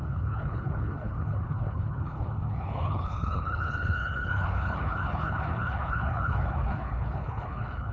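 Police sirens of a passing motorcade escort: several overlapping wails, one rising about two and a half seconds in and switching to a rapid yelp about two seconds later, over a steady low traffic rumble.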